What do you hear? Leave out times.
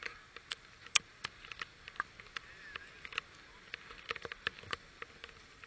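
Rain dripping onto the camera and the surrounding leaves.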